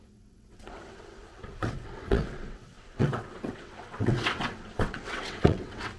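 Footsteps on loose stone rubble and grit in a small stone chamber, an irregular step about every half second starting about one and a half seconds in.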